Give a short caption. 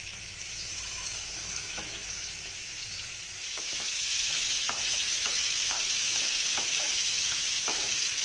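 Oil and food sizzling in a frying pan.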